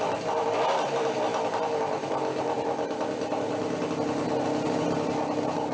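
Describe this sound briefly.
Small gas engine of a motorized bicycle kit running steadily.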